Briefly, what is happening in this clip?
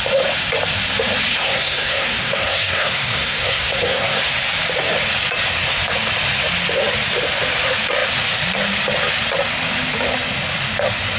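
Minced pork sizzling in a non-stick frying pan while a spatula stirs it, with frequent short scrapes and taps of the spatula against the pan.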